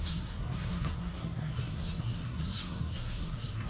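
Outdoor background: scattered high chirps, of the kind insects or birds make, over a steady low hum and a thin constant high whine.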